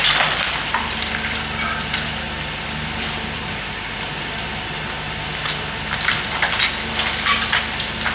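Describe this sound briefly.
Diesel engine of a Doosan wheeled excavator running steadily at idle, a low even drone.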